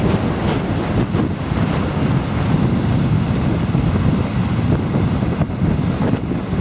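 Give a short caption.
Wind buffeting the microphone over the steady rush of ocean surf breaking on a sandy beach.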